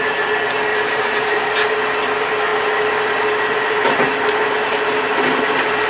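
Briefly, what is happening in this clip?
HO scale model diesel locomotive running along the layout track, a steady motor hum and whine.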